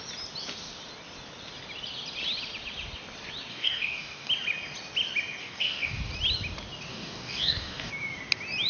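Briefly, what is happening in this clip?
Songbirds chirping and calling in woodland, one repeating a short note several times in a row.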